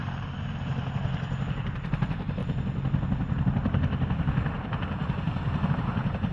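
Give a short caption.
AH-64 Apache attack helicopter flying low past, its rotor beating rapidly over the engine noise.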